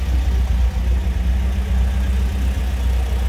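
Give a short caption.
A steady low mechanical drone with a constant pitch, loud and unchanging.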